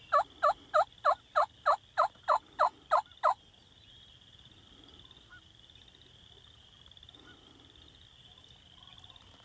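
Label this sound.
turkey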